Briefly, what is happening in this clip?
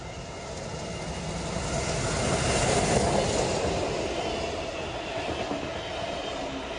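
C38-class 4-6-2 steam locomotive 3801 and its carriages passing through on the rails.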